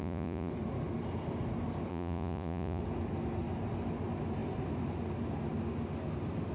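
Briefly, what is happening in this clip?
Medellín Metro train running at speed, heard from inside the car: a steady rumble of wheels on rail with a low hum held at one pitch.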